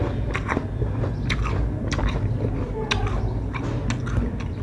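A person biting and chewing raw apple slices, with irregular crisp crunches.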